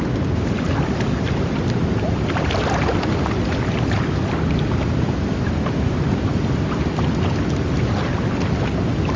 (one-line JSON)
{"title": "Willow River State Park - New Dam - Willow River State Park Dam - Bottom", "date": "2022-03-23 12:33:00", "description": "Recorded at the bottom of the dam near the river. The roar of the dam can be heard to the right and the water lapping against the rocks can be heard directly in front . I hove the recorder a couple times during the recording", "latitude": "45.02", "longitude": "-92.71", "altitude": "222", "timezone": "America/Chicago"}